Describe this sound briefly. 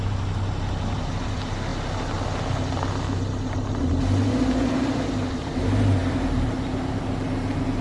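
Steady low hum of a motor vehicle engine running nearby.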